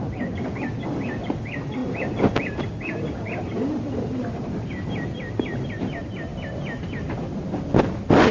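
A small bird chirping in two runs of short repeated notes, the second run faster than the first. A sharp click sounds a little under two and a half seconds in, and a louder sharp click comes about seven and a half seconds in.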